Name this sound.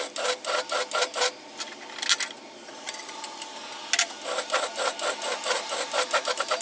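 metal file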